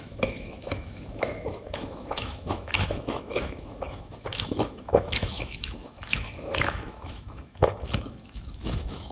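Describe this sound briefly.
Close-miked crunching and chewing of a fried aloo matar samosa, with irregular crisp crackles from the pastry crust.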